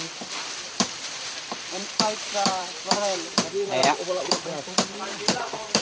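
Repeated sharp impact strikes: a single one about a second in, then a steady run of about two a second.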